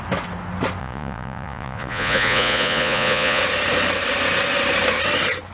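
Ryobi cordless drill boring into an aluminium piston to take weight off it for balancing. After two light clicks, the drill runs for about three seconds with a steady whine and the grinding of the bit cutting metal, then stops abruptly.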